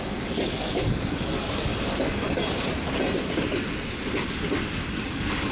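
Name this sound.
freight train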